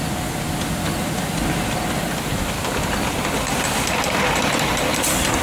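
Ridable miniature live-steam locomotive, Illinois Central 574, rolling slowly past with its rider: a steady rumble, with a run of sharp clicks starting a little over halfway.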